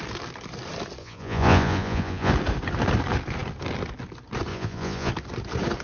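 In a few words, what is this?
plastic bag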